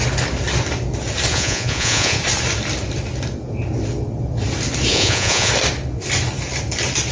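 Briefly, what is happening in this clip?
Sheets of paper rustling and crinkling as they are handled and sorted by hand, in short spells.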